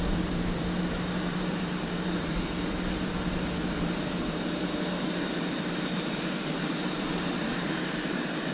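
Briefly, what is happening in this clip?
Steady low mechanical hum holding one constant tone.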